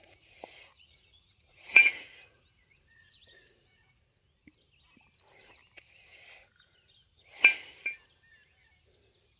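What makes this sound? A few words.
kettlebell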